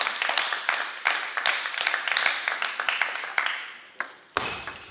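Scattered hand clapping from a few spectators, applauding a point just won in a table tennis match, thinning out and fading after about four seconds. There is a single sharp tap near the end.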